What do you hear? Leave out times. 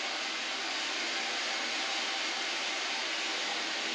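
Steady, loud rushing noise with a faint hum, from the soundtrack of a projected film clip playing over the hall's loudspeakers.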